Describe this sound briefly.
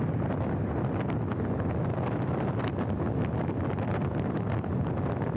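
Wind buffeting the microphone of a camera on a moving vehicle: a loud, steady rush with frequent small crackles, over road and traffic noise.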